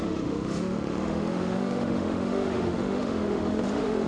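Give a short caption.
Yamaha dirt bike engine running loud and close.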